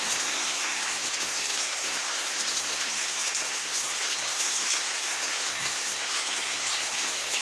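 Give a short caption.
Steady rain falling on trees, leaves and the ground: an even hiss dotted with many small drop ticks.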